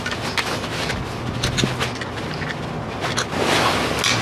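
Phillips screwdriver backing small screws out of a pit bike engine's clutch-adjustment cover: faint scraping and handling noise with a few light, sharp clicks.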